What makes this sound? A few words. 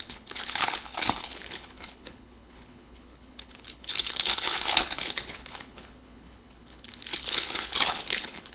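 card pack wrapper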